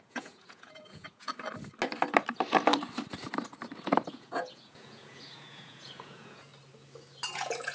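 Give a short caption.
Scattered metal clicks and scrapes as an angled Torx wrench works the screw holding a motorcycle's plastic coolant overflow reservoir, with several bursts of liquid splashing and dripping as the old coolant is drained.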